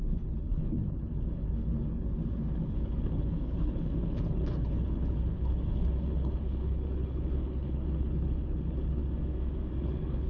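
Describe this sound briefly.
A car's engine and road noise as a low steady rumble.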